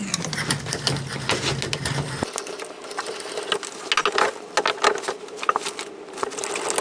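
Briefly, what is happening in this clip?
Cordless drill drilling into wood.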